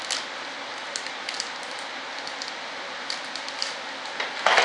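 Clear plastic vacuum bag over a composite layup crinkling and crackling as it is handled and pressed down, with a louder rustle of the plastic near the end. A steady hiss runs underneath.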